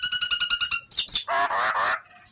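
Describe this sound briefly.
Nias hill myna calls played as a lure call.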